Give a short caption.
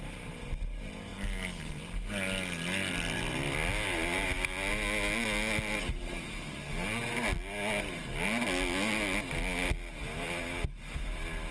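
Honda CRF150R single-cylinder four-stroke dirt bike engine revving hard under race load, its pitch repeatedly climbing through the revs and dropping at each shift or throttle-off, with a steady rushing noise over it.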